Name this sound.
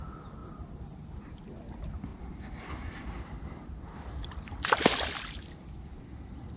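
fish splash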